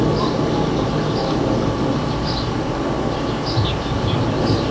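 Indistinct noise of a fight crowd: a steady rumble of many voices with scattered distant shouts.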